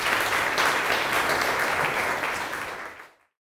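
Audience applauding, a dense patter of many hands clapping that fades and cuts off about three and a half seconds in.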